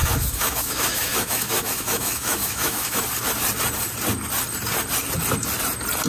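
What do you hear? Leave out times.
Hand work on an excavator's fuel filter: rubbing and scraping as parts are twisted and handled.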